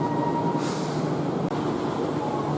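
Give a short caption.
A 1900-series streetcar, ex-Kyoto City Tram, standing at the platform with its onboard equipment humming steadily.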